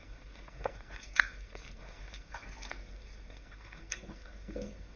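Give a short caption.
A person chewing and smacking their lips while eating fufu and egusi soup, heard close up as faint, irregular mouth clicks and smacks.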